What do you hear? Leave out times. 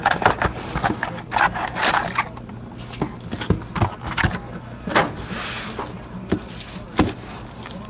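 Foil trading-card packs handled and torn open: crinkling and crackling of the foil wrappers.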